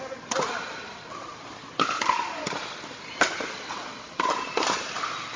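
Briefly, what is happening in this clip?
Pickleball paddles hitting a hard plastic ball.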